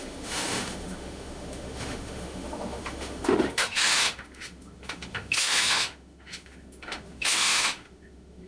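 Cordless drill with a socket bit running bolts on an inline-six marine engine: three short, loud bursts of the motor about a second and a half apart in the second half.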